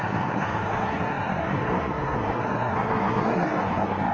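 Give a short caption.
City street traffic: a steady wash of road noise as cars go by.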